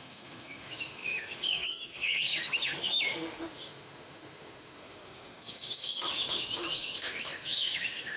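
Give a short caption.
Birds chirping and singing in repeated bursts of quick high calls, over a high steady hiss that comes and goes.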